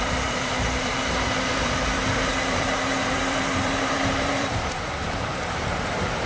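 Heavy prime-mover trucks' diesel engines running as they haul an oversize load past, with road noise. A steady low drone stops about four and a half seconds in.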